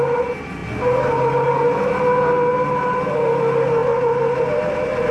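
Engines of a Hummer H2 and a John Deere 323E compact track loader working hard under load as they pull against each other on a chain. A steady, high engine note drops out briefly about half a second in, then returns and holds.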